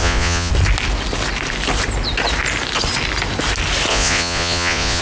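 Footsteps of a person walking at a steady pace on a paving-stone sidewalk, about two steps a second, faint over a quiet background hiss.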